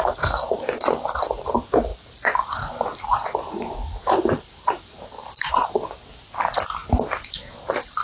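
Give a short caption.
Close-miked eating of dense, sticky yakgwa (Korean honey-fried pastry) topped with ice cream: bites and wet, sticky chewing with many sharp mouth clicks throughout.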